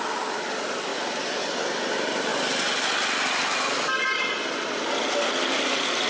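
Road traffic going by, its rushing noise swelling about two and a half seconds in, with a short stuttering horn toot about three and a half seconds in.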